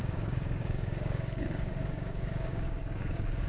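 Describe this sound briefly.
Motorcycle engine running steadily on the move, under a loud, even rushing noise.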